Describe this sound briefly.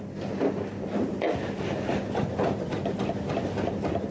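Knife chopping cooked lobster meat into tartare on a cutting board.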